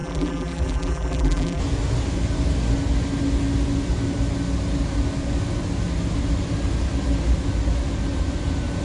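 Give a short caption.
Steady hum of mechanical-room equipment running, several steady tones over a low rumble.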